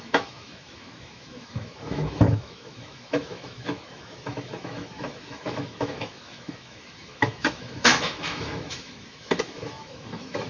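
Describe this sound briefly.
A UPS case being handled and unscrewed on a workbench: scattered clicks and knocks from the screwdriver and the case.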